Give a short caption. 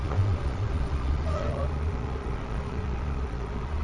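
McNeilus front-loader garbage truck's diesel engine running with a steady low rumble and a faint steady whine.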